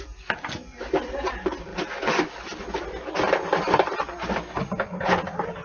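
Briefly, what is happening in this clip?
Mystery tackle box being opened and unpacked by hand: a few sharp snaps and clicks.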